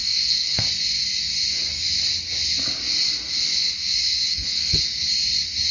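Steady high-pitched chirring of insects, with a few faint knocks from toys being handled.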